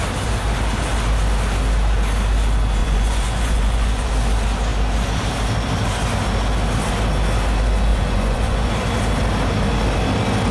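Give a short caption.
Loaded coke train rolling past.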